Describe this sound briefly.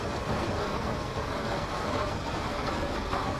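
Heavy rain pouring steadily onto a paved car park and lawn, an even hiss with no thunder.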